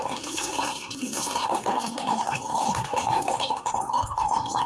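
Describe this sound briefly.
Hot water poured from a vacuum flask into a tall drinking glass.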